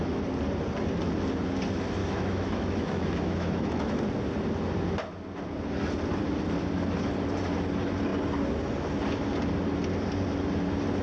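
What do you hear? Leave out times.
Liebherr 954 long-front demolition excavator's six-cylinder diesel running steadily as it works, with scattered clatter of breaking concrete.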